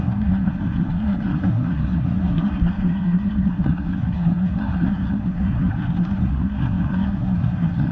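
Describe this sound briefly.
The 15-inch-gauge steam locomotive 'Northern Rock' running along the line, heard from its cab side: a loud, steady rumble with a strong low hum that does not change.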